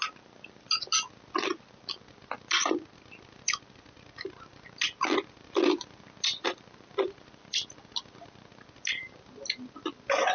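Close-up eating sounds of a person slurping and chewing lod, a Cambodian dessert of soft green rice-flour noodles in coconut milk. The sounds come as irregular short, wet smacks and slurps with small mouth clicks between them.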